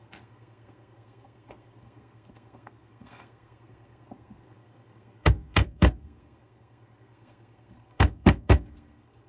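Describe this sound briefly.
Chef's knife chopping peeled fresh ginger on a plastic cutting board.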